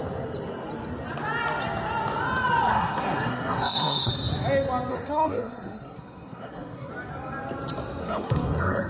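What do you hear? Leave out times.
A basketball being dribbled on a hardwood gym floor, with sneakers squeaking and players and spectators calling out, all echoing in a large gym.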